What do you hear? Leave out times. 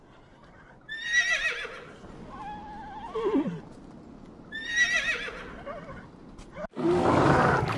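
Horses whinnying.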